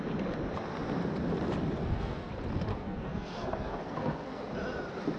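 Surf breaking and foaming over a shallow reef, washing around a bamboo raft, with wind buffeting the camera microphone.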